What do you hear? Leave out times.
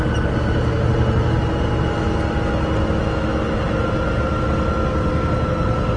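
Concrete mixer truck's diesel engine running steadily at freeway speed, with road noise, heard from the cab: a steady low rumble with a faint tone that drifts slowly lower.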